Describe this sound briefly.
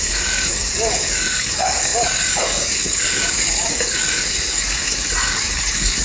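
Night chorus of frogs and treefrogs.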